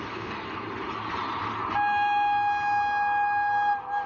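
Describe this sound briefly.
Vande Bharat Express sounding its horn again and again as it approaches at speed.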